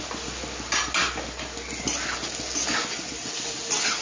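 Metal spatula scraping and clinking against a steel kadai as potato sticks and chhana are stirred. Several sharp scrapes stand out, the loudest a little after a second in, over a light sizzle of frying.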